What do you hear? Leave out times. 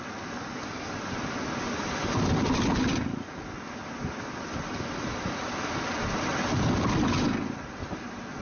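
A car driving, heard from a camera mounted under the body beside the rear wheel: a steady rush of tyre and road noise whose loudness shifts and drops suddenly several times.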